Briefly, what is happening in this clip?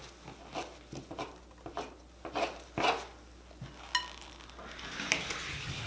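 Dishes and utensils clinking and knocking as they are gathered up to clear the table after a meal.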